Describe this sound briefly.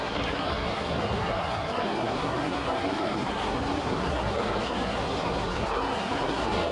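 Shallow rocky stream running fast over stones: a steady rush of water.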